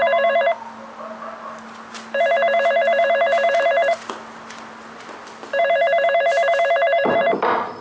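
Corded landline telephone ringing in trilled bursts of about a second and a half with similar pauses: the tail of one ring, then two full rings. Near the end the last ring is cut off by a clatter as the handset is lifted.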